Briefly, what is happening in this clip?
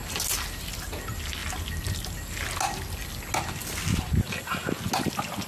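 Wet squelching of bare hands pressing chopped raw pork marinated with chili into a pig's leg skin in a metal tray, with four sharp clicks spread through.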